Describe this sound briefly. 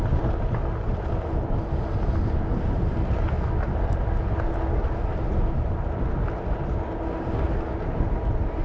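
Wind rushing over the microphone while riding a bicycle, with a steady hum running underneath.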